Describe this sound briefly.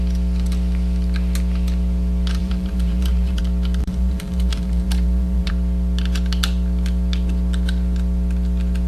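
Irregular small clicks and scrapes of a flat-blade screwdriver turning stiff self-tapping screws out of the base of a DDC water-cooling pump, over a loud steady low electrical hum.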